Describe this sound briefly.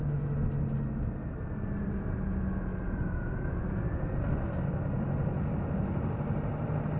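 Detroit Diesel Series 50 engine of a New Flyer D40LF transit bus, recorded close up while the bus is under way.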